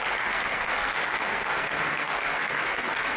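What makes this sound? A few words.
applause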